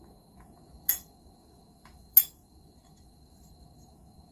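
Two sharp clicks about a second and a half apart, the second louder: hands working on a chainsaw engine on a workbench during a port-timing check with a degree wheel.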